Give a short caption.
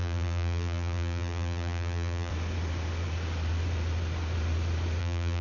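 Diesel engines of a hydraulic excavator and a dump truck running steadily with a deep, even drone while the excavator loads the truck.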